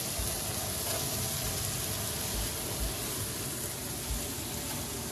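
Head-on shrimp sizzling steadily on a hot stovetop grill-griddle pan while being turned with tongs. The tongs knock against the pan twice near the start.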